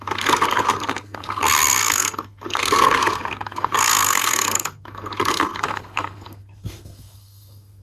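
A toy's ratchet mechanism clicking in repeated bursts of about a second each, five or six times, dying away about six and a half seconds in.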